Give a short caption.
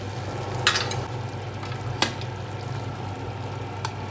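Vegetable stew simmering in a frying pan, turned over with a spatula and chopsticks, with a dozen or so sharp clicks and knocks of the utensils and lid against the pan.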